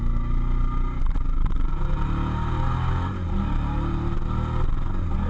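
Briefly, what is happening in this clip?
Suzuki SV650S 650 cc V-twin engine under way, its note climbing under acceleration and dropping at gear changes or throttle lifts several times. A low rumble runs underneath.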